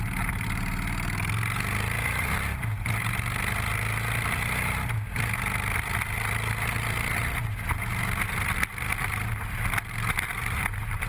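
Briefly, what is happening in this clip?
Cruiser motorcycle engine and exhaust running under way, pulling away and cruising.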